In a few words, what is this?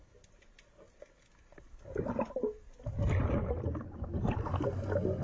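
diver bubbles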